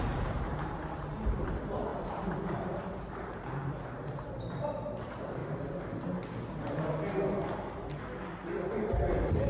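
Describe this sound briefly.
Table tennis rallies: the celluloid-type ball clicking off rubber bats and the table in quick exchanges, with occasional low thumps. Voices talk in the background.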